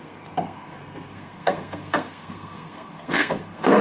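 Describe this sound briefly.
Copper pipe pieces and fittings being handled and set down on a wooden bench top: about ten irregular knocks and clatters.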